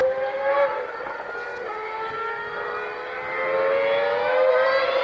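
Formula One car's V10 engine at high revs on the circuit. Its note dips briefly about two seconds in, then climbs steadily in pitch as the car accelerates.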